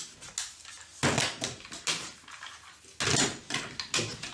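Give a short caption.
One-handed quick-release bar clamps being released from a glued-up block of laminated wood strips and set down on a wooden workbench: a string of irregular plastic-and-metal clacks, rattles and wooden knocks.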